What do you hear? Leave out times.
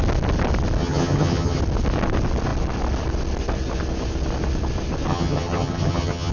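Small motorboat running at speed, its engine drone mixed with wind buffeting the microphone and rushing water.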